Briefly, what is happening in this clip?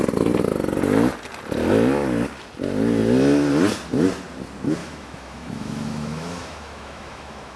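A Beta 300RR two-stroke enduro motorcycle rides past close by.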